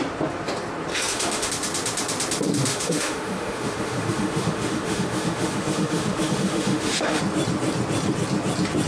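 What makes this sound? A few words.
knife chopping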